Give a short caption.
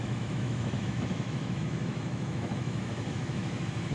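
2009 NABI 416.15 transit bus's Caterpillar C13 diesel engine running steadily with a deep hum.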